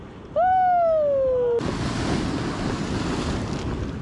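A pitched tone, added in editing, swoops up and then slides slowly down for about a second. It cuts off, and sea surf washing over the rock shelf takes over, with wind buffeting the microphone.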